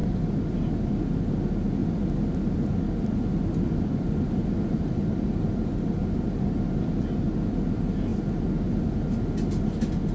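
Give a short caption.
Steady cabin noise inside a Boeing 787 in flight: an even, low drone of the engines and the air rushing past the fuselage.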